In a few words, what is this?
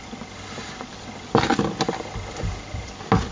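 tweezers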